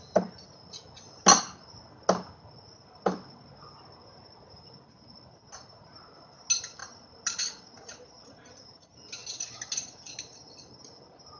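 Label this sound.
throwing knife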